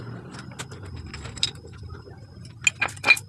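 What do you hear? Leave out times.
Light metallic clinks, taps and scrapes of motorcycle rear drum-brake shoes, their return springs and the brake panel being handled and fitted, some parts ringing briefly.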